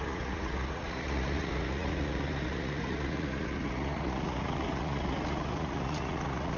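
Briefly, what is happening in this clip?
Road vehicle engines idling steadily, a lorry among them, with a low steady hum.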